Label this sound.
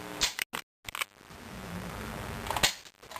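clicks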